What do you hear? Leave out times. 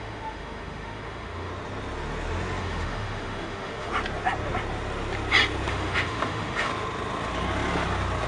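Dogs meeting: a few short dog vocalizations and some panting over a steady low rumble.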